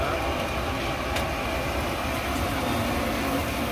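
Commercial gas burner under a large wok of frying oil, burning with a steady, constant rushing noise and low rumble.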